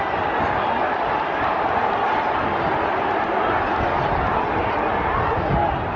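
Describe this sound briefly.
Large racecourse crowd chattering, many voices overlapping in a steady, loud murmur.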